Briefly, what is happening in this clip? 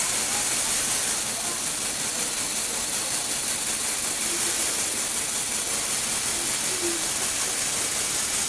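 Small electric motor driving a Lego Technic gear train and turntable, a steady whirring grind of plastic gears with a hiss, as the platform slowly rotates and tilts.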